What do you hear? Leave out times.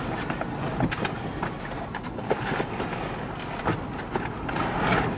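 Steady wind noise with a low rumble, broken by scattered, irregular light ticks and taps.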